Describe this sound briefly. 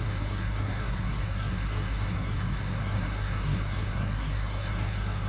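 Boart Longyear DB100 crawler drilling rig's engine running steadily, powering the hydraulics as the drill mast is swung upright.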